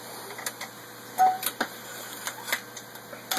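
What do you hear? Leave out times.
A 1921 Singer Model 66 sewing machine stitching through six layers of denim as its handwheel is spun by hand: a quick run of regular mechanical clicks.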